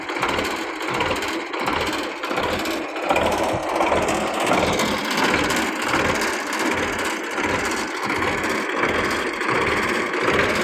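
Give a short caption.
1978 Belarus tractor's four-cylinder diesel engine running steadily.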